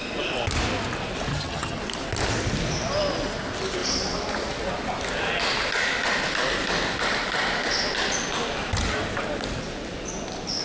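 Table tennis ball knocks: a couple of single clicks, then a quick rally of ball-on-bat and ball-on-table clicks, ending in one sharp knock. Short high sneaker squeaks come from the players' footwork on the court floor.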